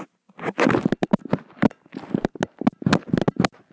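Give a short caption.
Handling noise from a phone held close.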